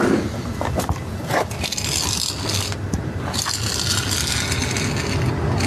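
355 cubic-inch small-block Chevy V8 idling steadily, heard from under the car near the exhaust pipe. Scraping and sharp clicks sound close to the microphone, the loudest a little under one and a half seconds in.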